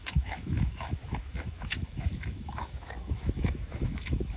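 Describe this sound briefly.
A person chewing and biting food close to the microphone, eating fresh greens and boiled beef tripe, with many small sharp mouth clicks.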